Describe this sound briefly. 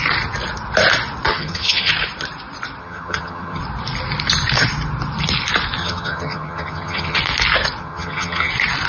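Fingers squeezing and crushing a crumbly, glitter-coated blue mass in a clear plastic cup: irregular crunches and crackles, with a few sharper, louder snaps scattered through.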